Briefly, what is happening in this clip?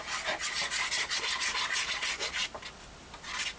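Sponge ink dauber scrubbed along the edges of a manila file folder, making a rapid run of dry, raspy strokes on the paper.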